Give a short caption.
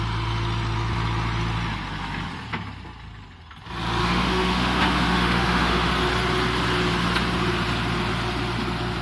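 Kubota M6040SU tractor's four-cylinder diesel engine running steadily under load while pulling a disc plow through wet mud.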